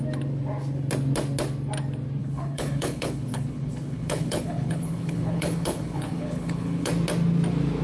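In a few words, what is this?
metal tapping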